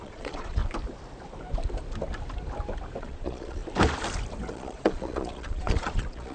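Sea water lapping and slapping against the hull of a small wooden boat, with wind on the microphone and scattered small knocks; a louder rush comes about halfway through.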